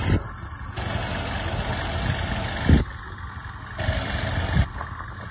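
Seaside road train's engine running at a low, steady idle as the train rolls slowly past, with three short thumps, the loudest about two and a half seconds in.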